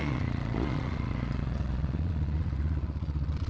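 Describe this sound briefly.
ATV engine running continuously under way, its pitch rising and falling with the throttle.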